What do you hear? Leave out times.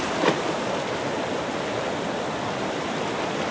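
A shallow stream rushing over rocks and debris.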